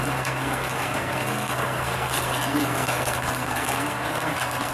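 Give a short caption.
Small wood fire crackling faintly, with sparse sharp snaps over a soft hiss.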